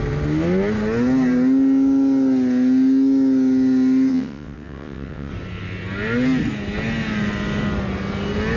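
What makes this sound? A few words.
snowmobile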